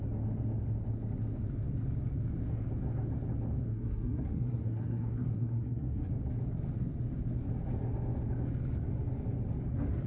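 Heritage locomotive running slowly along the line, a steady low rumble with a constant hum, heard from beside its cab.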